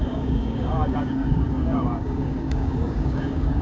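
A steady low hum and rumble, like a car engine running, with scattered voices of people talking about one and two seconds in.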